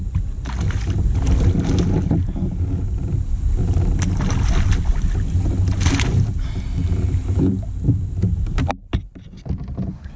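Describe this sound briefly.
Wind buffeting the microphone of a camera mounted on a kayak: a loud, steady low rumble, with a few brief louder rustles and knocks from handling gear aboard.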